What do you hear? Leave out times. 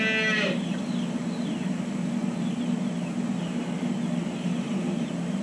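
Dairy calves mooing.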